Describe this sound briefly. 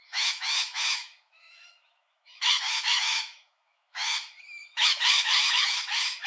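Rose-ringed parakeets giving harsh, shrill screeching calls in repeated bursts.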